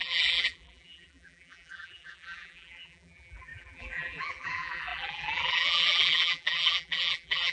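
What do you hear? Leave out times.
Junglefowl (wild chicken) calling. Faint calls come first.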